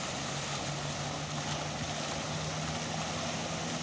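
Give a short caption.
Fountain jets splashing into a basin, a steady rush of falling water.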